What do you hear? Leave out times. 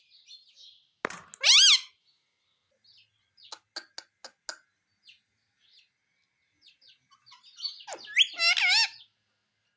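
Indian ringneck parakeet vocalising.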